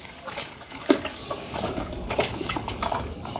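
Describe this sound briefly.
A large dog slowly chewing a whole raw duck, faint irregular wet clicks and smacks of its jaws on the meat and bones.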